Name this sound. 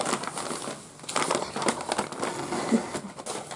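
wrapping paper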